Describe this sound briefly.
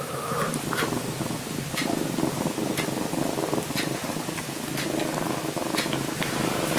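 A kitten purring faintly, with scattered soft clicks and light fabric rustling.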